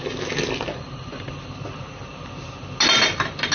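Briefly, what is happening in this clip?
Metal ladle knocking and clinking against an aluminium cooking pot.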